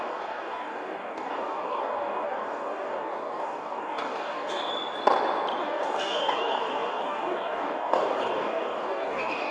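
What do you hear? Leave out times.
Tennis rally on an indoor hard court.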